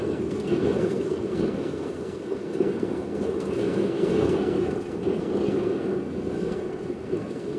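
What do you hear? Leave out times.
Wind buffeting the microphone: a loud, steady rumble that swells and eases with the gusts.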